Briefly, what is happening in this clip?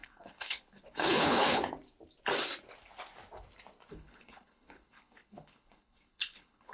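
Close-miked eating of jjajangmyeon, black bean sauce noodles.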